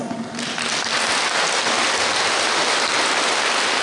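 Audience applauding: an even wash of many hands clapping that sets in within the first second and holds at a steady level.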